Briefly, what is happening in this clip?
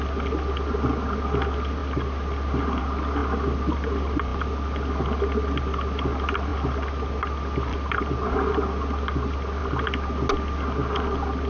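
Underwater sound on a shallow coral reef, picked up by a submerged camera.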